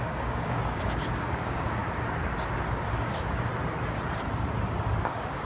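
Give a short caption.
Night insects calling: a steady high-pitched trill, with short, higher chirps now and then, over a low background hum.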